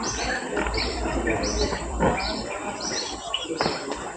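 A bird calling, repeating a short high note about twice a second, with fainter calls behind it.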